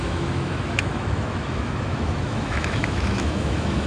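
Road traffic at a street intersection: cars passing, heard as a steady rumble with some wind on the microphone. One sharp click about a second in.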